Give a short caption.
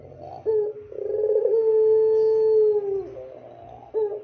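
White Barbary dove (puter pelung, the long-calling domestic collared dove) cooing.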